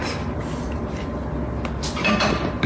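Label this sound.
handling noise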